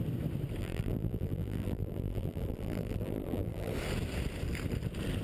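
Wind buffeting a helmet-mounted GoPro's microphone as the skier descends, a loud steady rumble, with skis hissing over groomed snow that grows stronger about two-thirds of the way through.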